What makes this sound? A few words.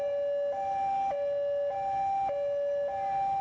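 crossing alarm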